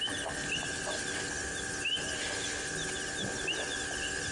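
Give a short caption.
Night chorus of small calling creatures.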